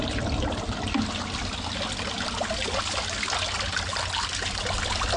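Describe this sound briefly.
Water poured from a plastic bag and a plastic can into a tubewell pump, trickling and splashing into the tank below, typical of priming the pump before the engine is started.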